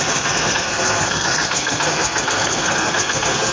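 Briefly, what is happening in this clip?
Radial piston engine of a single-engine agricultural plane idling on the ground, a steady rapid pulsing beat.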